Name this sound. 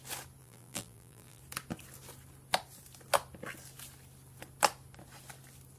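slime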